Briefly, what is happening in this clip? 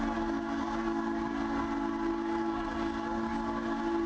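Steam locomotive's chime whistle blowing a long, steady chord.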